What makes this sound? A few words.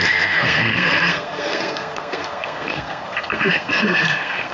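chip crunching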